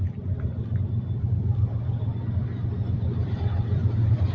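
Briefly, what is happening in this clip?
Diesel locomotives of a BNSF intermodal train approaching, a steady low engine rumble that grows gradually louder as the lead units come into view.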